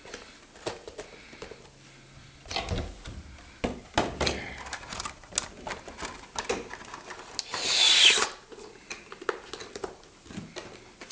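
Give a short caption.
Clear plastic Pop! box protector and packaging being handled: scattered light taps and clicks of plastic.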